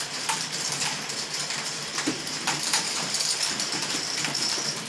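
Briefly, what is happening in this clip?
Large K'nex ball machine running: its motors and gear-driven lifts going steadily, with many small clicks and rattles of plastic balls rolling and dropping along the tracks.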